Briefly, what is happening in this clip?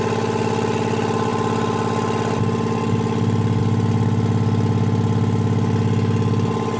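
A 4 kW Onan generator's engine starts.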